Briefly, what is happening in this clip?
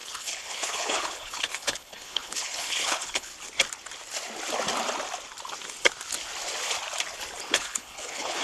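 Creek water sloshing and splashing in repeated surges as people wade and rake brush out of a log jam at a culvert, with many sharp clicks and knocks from the sticks and rake scattered through.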